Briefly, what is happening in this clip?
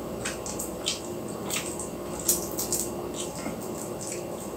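Balut eggshell being peeled by hand: irregular small clicks and crackles as bits of shell break and come away, over a low steady hum.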